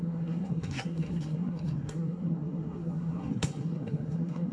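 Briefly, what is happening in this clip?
Small irregular clicks, taps and scrapes of a disassembled FPV drone's plastic ducts, frame and screws being handled by hand.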